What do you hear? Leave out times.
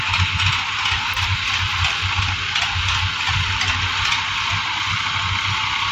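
Diesel tractor engine running with a low, uneven chugging, under a steady hiss.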